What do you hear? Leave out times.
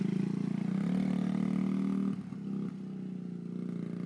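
1986 Suzuki LT250E quad's single-cylinder four-stroke engine running through a cherry bomb exhaust, with the revs dipping and rising as it pulls away.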